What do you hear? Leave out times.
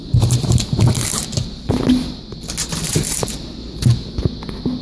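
Plastic cello packets of stick-on gems crinkling and rustling as they are handled and swapped, with a few sharp taps as they are set down.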